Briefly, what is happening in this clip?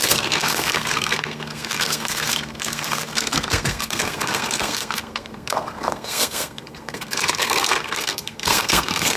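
A paint-covered paper sheet rustling and crinkling in irregular bursts as it is pressed onto a canvas pad and peeled off again, leaving monoprint marks.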